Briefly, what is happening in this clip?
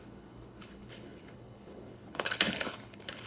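A deck of oracle cards being shuffled by hand: about five short bursts of rapid card flicking and slapping, with quiet pauses between.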